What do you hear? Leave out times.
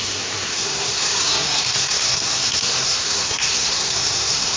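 Spring rolls in wonton wrappers frying in hot oil in a pan: a steady sizzle with scattered small pops and crackles.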